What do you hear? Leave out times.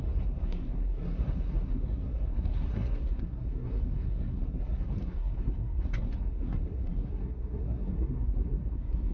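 Vehicle driving on a gravel road: a steady low rumble of tyres and engine, with a few sharp ticks.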